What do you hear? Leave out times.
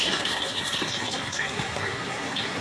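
Coconut water pouring and splashing from a cracked coconut into a steel pot, a hissing stream full of fine crackles.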